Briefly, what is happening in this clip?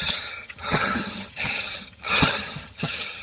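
A hiker panting hard in a quick, even rhythm from the exertion of climbing a steep uphill trail, with thumps of footsteps on the dirt.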